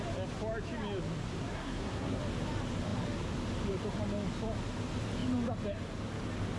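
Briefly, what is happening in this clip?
A small waterfall pouring into a rock pool, with the water churning in the pool. It is heard up close at water level as a loud, steady rush.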